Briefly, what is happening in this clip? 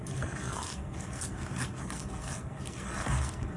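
Silicone spatula stirring and folding thick coconut cookie dough in a glass bowl: faint soft scraping, with a few sharper knocks against the glass.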